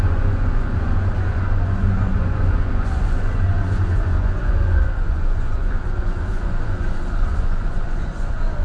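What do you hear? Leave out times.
Scania K320IB bus running under way, with a deep, steady engine and road rumble.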